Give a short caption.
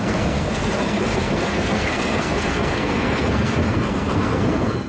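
Steel-wheeled passenger coaches of a steam excursion train rolling past close by, with a steady rumble and the clickety-clack of wheels over the rails.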